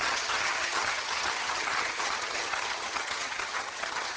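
Audience applauding: many hands clapping together in a dense, steady patter that eases off slowly.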